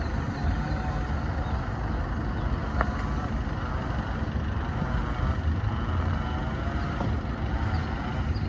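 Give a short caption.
Steady low outdoor rumble.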